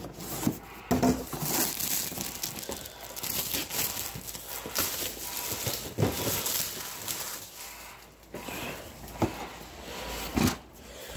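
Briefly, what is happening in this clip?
Plastic wrapping crinkling and tearing as a cardboard box is unwrapped and opened, with scattered clicks and a few sharp knocks from the box being handled.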